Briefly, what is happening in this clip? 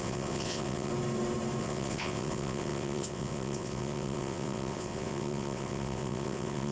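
Steady appliance hum from the stove with a pancake frying gently in oil in the pan.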